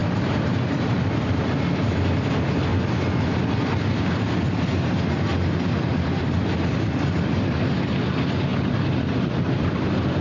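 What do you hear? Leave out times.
Double-stack intermodal freight cars rolling past close by: a loud, steady rumble of steel wheels on the rails that runs unbroken.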